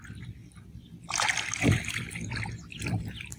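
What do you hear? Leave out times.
Shallow muddy water splashing and sloshing as a man wades and gropes with his hands under the surface, in uneven bursts.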